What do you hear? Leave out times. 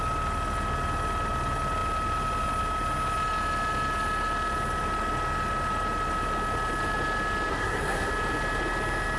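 Helicopter running steadily: a low, rapid rotor chop under a steady high whine.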